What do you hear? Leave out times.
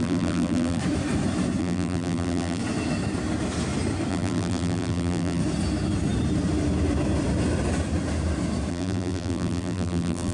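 Double-stack intermodal freight train's well cars rolling steadily past close by, a continuous rumble of steel wheels on the rails.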